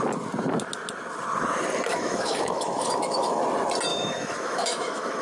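A steady noisy background hum with scattered sharp clinks and knocks, the loudest about two seconds in and again near the end.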